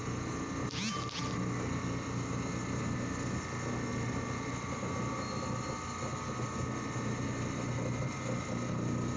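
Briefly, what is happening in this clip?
Richpeace large-format CNC sewing machine stitching a thick furniture panel, running steadily with a mechanical whine as its gantry carries the sewing head across the work.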